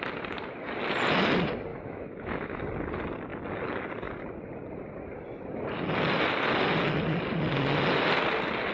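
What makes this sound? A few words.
wind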